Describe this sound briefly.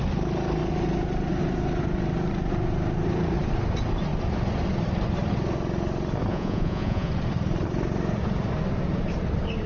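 Go-kart driving at speed, heard from onboard: a steady, loud engine drone over a heavy low rumble, its pitch holding through stretches and dipping briefly between them.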